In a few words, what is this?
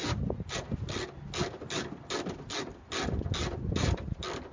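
ratchet wrench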